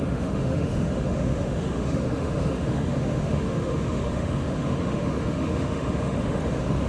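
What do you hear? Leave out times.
JR East E531 series electric commuter train running at speed, heard inside the passenger car: a steady low rumble of wheels on rail with a faint steady whine above it.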